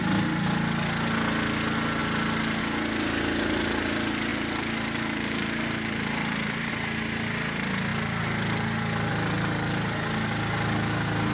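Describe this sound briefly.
Homemade all-terrain vehicle's engine running steadily as it drives across boggy ground, its pitch wavering slightly with the load.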